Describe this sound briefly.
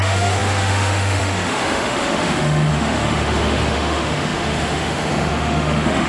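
John Deere 5085E tractor's turbocharged four-cylinder diesel engine running steadily as the tractor is driven.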